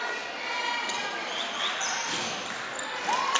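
A basketball bouncing a few times on the gym floor in a quiet, echoing gymnasium: a player's dribbles at the free-throw line before the shot. A faint steady tone comes in near the end.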